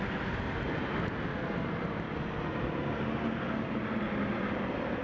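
Motorcycle riding at a steady speed: a constant wind rush over the rider-mounted microphone, with the engine's even hum underneath.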